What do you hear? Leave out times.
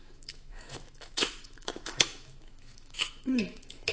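Close-miked chewing of king crab meat in seafood-boil sauce, with soft wet mouth sounds and light crunches.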